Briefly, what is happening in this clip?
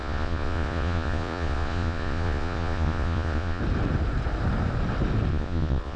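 Wind buffeting the microphone of a mountain bike rider on the move, a steady loud rumble and rush that masks everything else.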